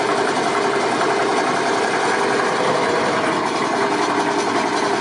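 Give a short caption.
Multi-station ball-moulding press machine running steadily, with a fast, even mechanical rattle. It starts suddenly.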